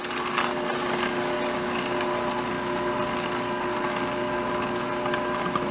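Electric juicer running steadily, its motor giving a constant hum over the grinding noise of carrot and fruit pieces being juiced, with a few sharp clicks in the first second or so.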